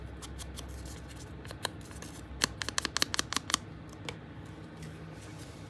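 A small piece of paper being worked against a wooden-handled hand crafting tool: a string of short scratchy clicks, thickest in a quick run of about a dozen about two and a half seconds in.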